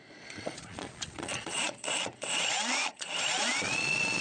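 Power drill driving screws into corrugated steel wall cladding: a run of clicks and knocks, then the motor whining and rising in pitch as it spins up several times, cutting off suddenly near the end.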